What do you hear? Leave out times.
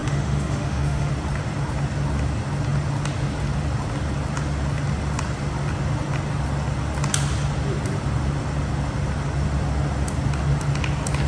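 Steady low mechanical rumble of large air-moving fans in a big warehouse room, with a few scattered faint clicks.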